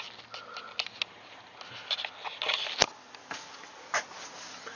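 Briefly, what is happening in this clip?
Irregular clicks, knocks and shuffling of someone moving about inside a small locomotive cab, with a few sharper knocks.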